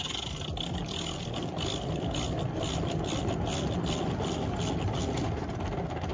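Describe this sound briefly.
Chef Master hand-crank salad spinner being turned briskly, its crank mechanism whirring with a fast run of ticks as the basket spins wet kale and throws the water out.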